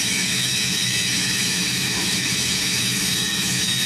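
Steady factory background noise: a continuous hiss with a low machinery hum underneath, with no distinct knocks or clatter.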